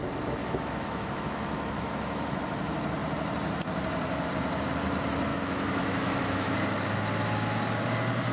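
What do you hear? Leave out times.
Diesel engines of heavy-haul trucks moving a bridge section on a multi-axle trailer, pulling slowly through a roundabout. The drone is steady and its pitch shifts slowly as they pass.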